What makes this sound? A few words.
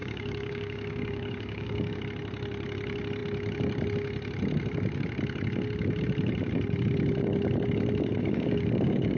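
tractor engine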